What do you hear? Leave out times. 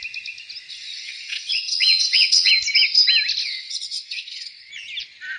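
Songbirds singing: phrases of quick chirps and trills following one another, with short lulls between them.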